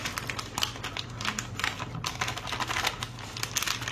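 Frozen whole-kernel corn poured from a plastic bag into a filled glass baking dish, the kernels falling as a rapid, irregular patter of small clicks.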